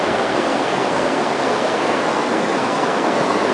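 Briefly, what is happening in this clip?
Steady, even rushing background noise with no distinct events.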